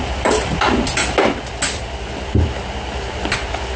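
Metal walking canes, one with a four-footed quad base, knocking and clacking on a tiled floor as they are handled: a string of sharp, irregular knocks, with one duller thump about two and a half seconds in.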